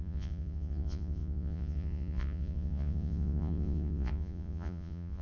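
Hard-soled shoes clicking on stone at irregular intervals about a second apart, over a loud low rumble that swells a little about three and a half seconds in.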